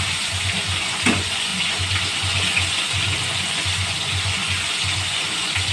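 Battered squid rings deep-frying in very hot oil, a steady sizzle and bubbling. There is a sharp click about a second in.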